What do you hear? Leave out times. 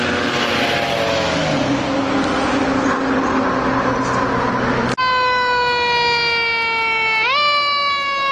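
Fire engine passing close by with its mechanical siren winding slowly down over engine and road noise.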